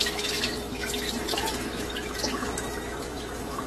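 Kitchen faucet running quietly into a bowl in the sink, with small drips and splashes, as brined bass roe is drained.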